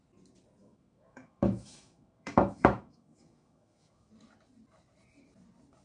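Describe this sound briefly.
Stainless steel mixing bowls knocked and set down on a wooden tabletop.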